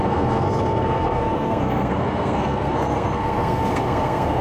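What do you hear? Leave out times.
Caterpillar C9 ACERT diesel engine of a 2004 Neoplan AN459 articulated bus running steadily, heard from inside at the back of the bus, with a steady high whine over the engine sound.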